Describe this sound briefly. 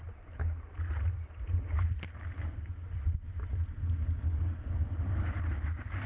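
Sea water splashing and rushing over the nose of a surfboard and an action camera's waterproof housing as a surfer paddles through broken waves, over a heavy, steady low rumble of wind and water on the housing.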